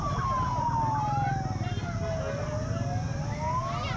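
Several siren wails overlapping: one long slow sweep that falls in pitch and then climbs again, with quicker up-and-down wails over it and a steady low hum underneath.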